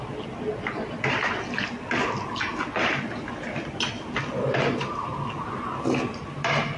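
Eating sounds of a person chewing and slurping khanom jeen rice noodles in red curry sauce: irregular wet mouth clicks and smacks, the loudest two near the end.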